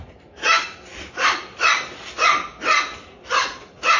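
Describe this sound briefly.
A dog barking over and over in short, sharp barks that come in quick runs of two or three.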